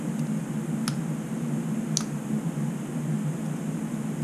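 Three faint, sharp little clicks of small metal lock parts, pins and springs being worked into the core of an ABUS 72/40 padlock during reassembly, over a steady low background hum.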